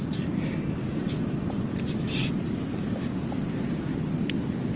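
Steady low rumble of ocean surf, with a few faint scrapes and taps as a stainless steel sand scoop digs into beach sand.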